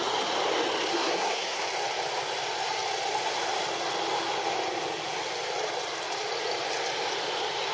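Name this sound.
background noise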